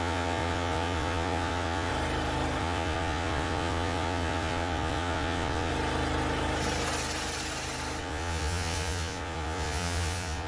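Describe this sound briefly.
Easy Kleen Magnum 4000 hot pressure washer's engine and pump running steadily, with the Mosmatic flat surface cleaner spraying and scrubbing a concrete sidewalk.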